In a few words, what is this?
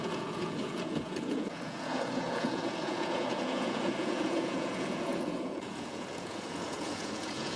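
model train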